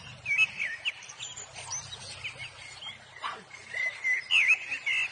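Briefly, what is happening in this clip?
Small birds chirping in the background, many short chirps scattered throughout.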